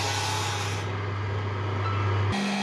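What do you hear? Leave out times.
Table saw set into a homemade wooden bench, running with a steady hum while a board is ripped along its fence.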